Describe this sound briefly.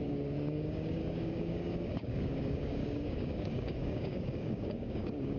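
Rally car engine running hard through the gears, its pitch climbing and dropping back at each shift, over and over.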